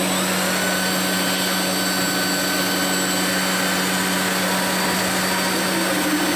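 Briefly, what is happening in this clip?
CDMP2012A CNC plate drilling machine running with a loud, steady mechanical hum.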